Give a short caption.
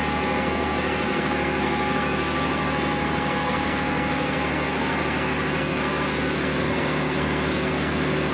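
Steady drone of running ship's engine-room machinery.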